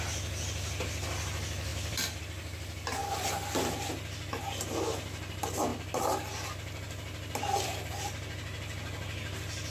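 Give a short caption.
Spoon stirring and scraping in a cooking pan of egg curry.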